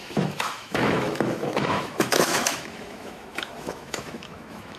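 A hard guitar case being set down on a counter: thumps and scraping for the first few seconds, then a few light clicks.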